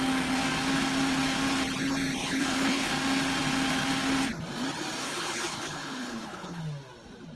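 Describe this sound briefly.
Vitamix blender motor running at high speed, blending pineapple rinds, orange peels and fruit cores into a thick sludge; its pitch wavers as chunks load the blades and a tamper pushes them down.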